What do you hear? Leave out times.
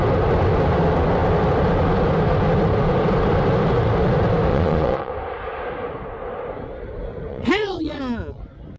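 RFA One rocket's first-stage engines firing in a static fire on the test stand, heard from about two kilometres away.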